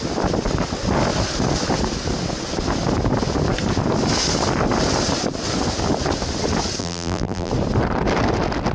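Strong storm wind buffeting the microphone in irregular gusts, over the rush of a rough sea with waves breaking.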